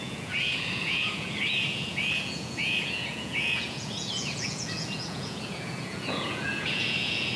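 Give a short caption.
Songbirds singing in a spring wetland: several birds' songs and chirps overlap continuously, with short repeated phrases. A low, steady hum lies underneath.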